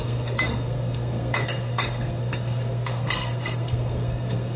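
Metal spoon clinking and scraping against a small stainless steel bowl, several sharp clinks at irregular intervals, over a steady low hum.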